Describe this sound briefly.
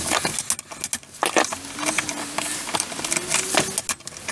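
Hammer blows on a hand impact driver loosening screws on an old chainsaw: a string of sharp metallic knocks and clinks at irregular intervals.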